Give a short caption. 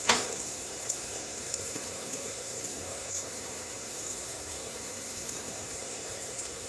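Breadcrumb-coated fish chops sizzling steadily in hot oil in a kadai over a turned-up gas flame, their first side frying.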